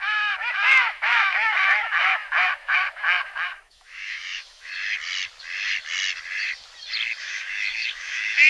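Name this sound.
duck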